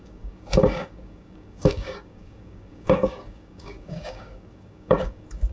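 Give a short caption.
Long slicing knife cutting down through smoked chuck roast and knocking on a wooden cutting board.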